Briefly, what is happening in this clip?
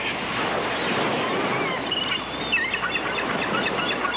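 Seashore ambience.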